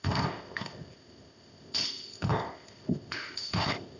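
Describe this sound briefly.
Hard kitchen implements knocking and clinking against dishes, about fifteen sharp, briefly ringing clicks at irregular intervals.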